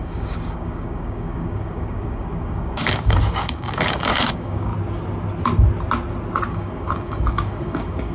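Plastic snack bag of mixed nuts crinkling as a hand reaches into it about two and a half seconds in, followed by a string of short, sharp clicks, over a steady low hum.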